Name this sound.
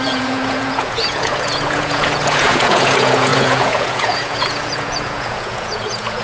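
sea waves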